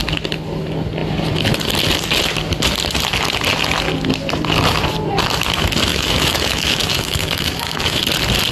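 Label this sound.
noodle packet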